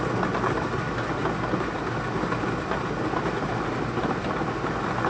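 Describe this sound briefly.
Air-mix bingo ball blower running steadily, with the plastic balls clicking and rattling as they tumble in the air chamber.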